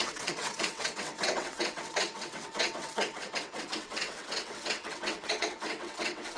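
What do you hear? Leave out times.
Austik Opal 6 rotary die-cutter running inline with a thermal transfer printer, die-cutting and feeding self-adhesive label stock: a fast, even clatter of clicks that keeps going without a break.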